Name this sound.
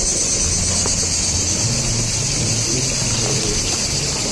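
insects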